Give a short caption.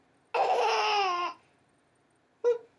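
A baby laughing and squealing in five high-pitched bursts.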